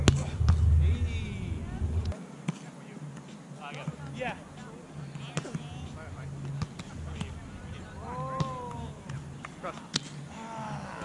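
Beach volleyball in play: several sharp slaps of hands and forearms on the ball, a few seconds apart, with players' calls and shouts in between.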